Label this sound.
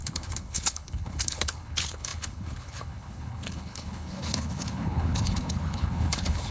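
brush crackling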